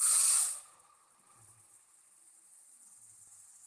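Raw rice poured into an empty stainless steel bowl: a loud rushing hiss of grains striking the bare steel. It ends suddenly within the first second and turns much fainter as the rice lands on the growing heap.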